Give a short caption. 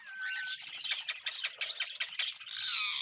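Parakeets and other birds chirping and squawking in a dense, continuous chatter, with many short rising-and-falling calls.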